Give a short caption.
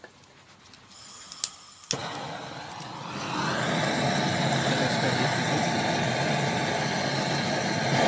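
A few light clinks and taps.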